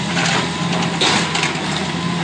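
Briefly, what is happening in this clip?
John Deere hydraulic excavator demolishing a wood-frame building.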